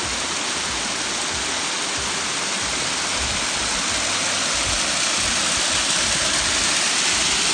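Small waterfall and creek running over granite boulders: a steady, even rush of water.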